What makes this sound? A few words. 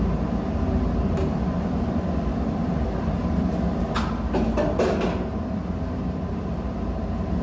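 machinery hum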